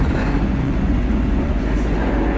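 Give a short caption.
Interior of a Class 334 electric multiple unit on the move: a steady low rumble from the running gear, with short knocks and rattles from the suspension as the carriage rides the track.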